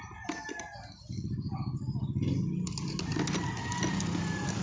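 A few sharp clicks and taps in the first second. Then, about a second in, a motor vehicle engine starts to be heard as a steady low rumble that keeps going.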